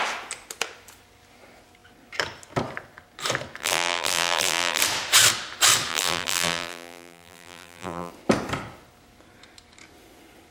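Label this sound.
impact wrench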